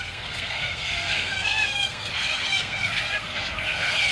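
Birds calling and warbling, several wavering high calls overlapping one another.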